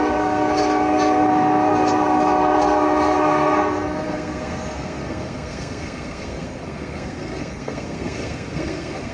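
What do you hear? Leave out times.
Freight train's diesel locomotive horn sounding two long blasts.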